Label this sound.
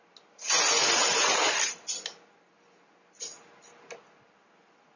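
knitting machine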